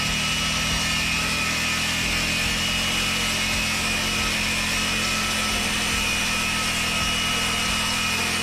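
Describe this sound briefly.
Circular saw cutting along the edge of a subfloor sheet in one long continuous cut: a steady high whine that dips a little as the blade bites in.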